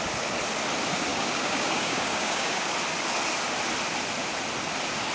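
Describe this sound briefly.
Ocean surf breaking and washing over shoreline rocks, a steady hiss of churning water.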